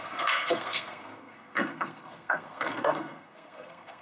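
Hard plastic clicks and knocks from an engine cover and air-intake duct being handled and pressed into place: about five separate sharp knocks in the first three seconds, then quieter.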